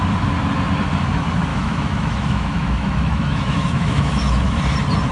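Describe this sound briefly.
Heavy diesel engine of a Shantui crawler bulldozer running steadily under load as it pushes dirt.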